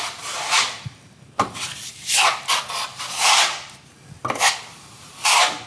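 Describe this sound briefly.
Steel plastering trowel spreading wet joint compound over a plasterboard patch.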